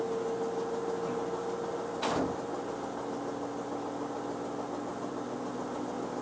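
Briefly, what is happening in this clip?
Front-loading washing machine running, a steady motor hum whose pitch shifts slowly, with three sharp knocks.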